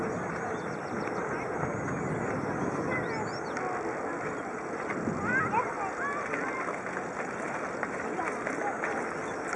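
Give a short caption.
Outdoor park ambience.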